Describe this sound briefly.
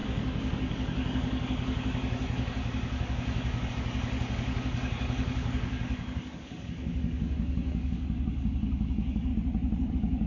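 A freshly swapped-in 350 small-block Chevy V8 in an OBS Chevy pickup idling steadily. It is heard first at the engine bay with more hiss.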